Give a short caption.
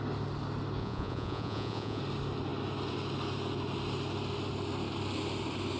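Electric bow-mounted trolling motor humming steadily.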